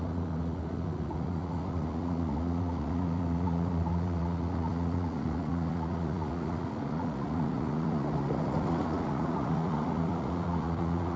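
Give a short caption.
Road traffic at a signalled intersection: a steady hum of car and truck engines idling and passing.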